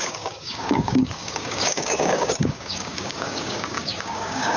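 Clatter and rustle of kitchen things being handled and set down on a table, with many small knocks, over a steady high-pitched whine.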